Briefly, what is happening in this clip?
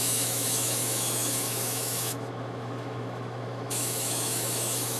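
Grey primer being sprayed onto a plastic model in long hissing passes, stopping briefly several times between passes, over a steady low hum.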